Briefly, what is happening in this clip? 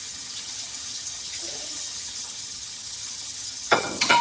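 Raw steak laid into a hot grill pan, sizzling at once and frying steadily.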